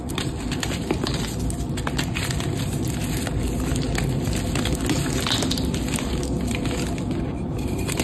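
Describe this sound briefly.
Hands crushing and crumbling dry, dusty reformed gym chalk blocks: a steady run of small crunches and crackles as the chalk breaks apart.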